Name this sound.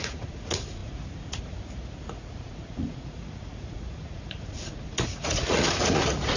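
packaging handling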